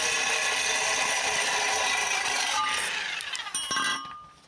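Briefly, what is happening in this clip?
Reciprocating saw cutting through a 2.5-inch steel exhaust pipe, running in three long stretches with short stops and a few brief stop-start bursts between them.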